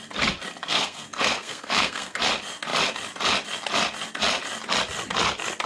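Shelled walnuts being ground, with a rhythmic rasping stroke about twice a second.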